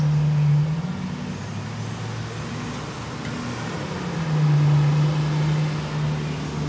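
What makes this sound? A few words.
engine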